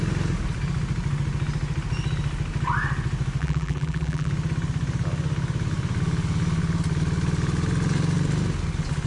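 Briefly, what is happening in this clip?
Motorcycle engine running steadily at low speed, a low pulsing engine note.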